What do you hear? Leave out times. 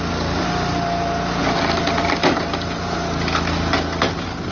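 The 20 hp Honda engine of a hydraulic box-wedge log splitter running steadily.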